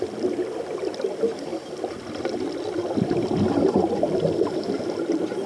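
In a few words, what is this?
scuba bubbles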